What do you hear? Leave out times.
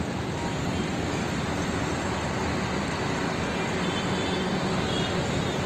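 Steady outdoor rumble of distant road traffic mixed with wind noise.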